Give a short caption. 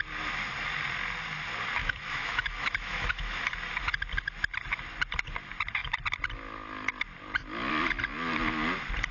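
Honda CRF250R motocross bike's single-cylinder four-stroke engine repeatedly revving up and falling back as the throttle is worked around the track, under heavy rushing wind noise.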